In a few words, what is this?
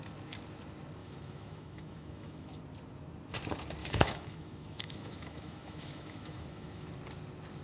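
dove wings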